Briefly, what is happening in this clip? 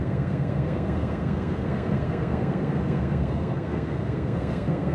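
New York City subway car of the N train running at speed, heard from inside the car as a steady, loud rumble of wheels on rails.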